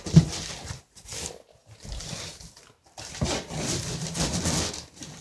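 Wrapping paper crackling and tearing as it is ripped off a large cardboard gift box, in two spells with a pause between. A dull thump about half a second in.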